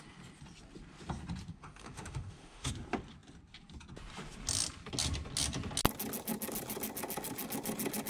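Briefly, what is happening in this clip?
Ratchet wrench with a 10 mm socket clicking as a bolt is run back in: scattered handling clicks.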